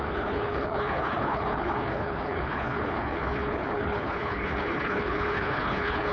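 Airbus A340-600's four Rolls-Royce Trent 500 turbofans running at low taxi thrust: a steady jet rumble with a steady whine running through it, growing slightly louder near the end as the aircraft comes closer.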